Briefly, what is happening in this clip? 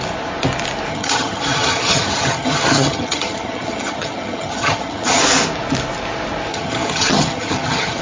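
A large knife slicing and sawing through packing tape and cardboard on a box: irregular scraping and tearing with a few sharp knocks.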